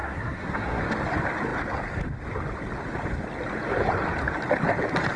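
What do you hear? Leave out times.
Paddle strokes and waves splashing against a 12 ft Liquid Logic Saluda kayak in choppy water, with a strong headwind buffeting the microphone.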